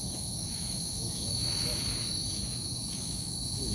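Steady high-pitched chorus of insects, an even buzz that holds through without pause. A brief low rumble comes in near the end.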